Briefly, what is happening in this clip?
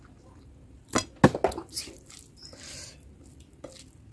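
Close-up eating sounds of a person eating mutton curry and rice by hand: chewing, small wet mouth clicks, and fingers squishing and mixing the rice and curry on the plate.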